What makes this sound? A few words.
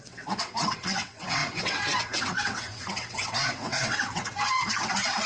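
goose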